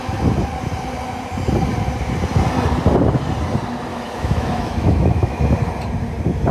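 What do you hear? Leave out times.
A train passing close by.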